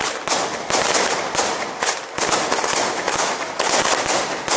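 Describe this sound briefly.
A multi-shot fireworks cake firing a rapid, continuous volley of shells, launches and crackling bursts, with a few brief lulls.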